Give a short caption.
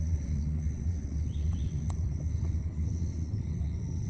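Insects chirping steadily in a high, repeating pattern, with a few short faint bird-like whistles, over a constant low rumble.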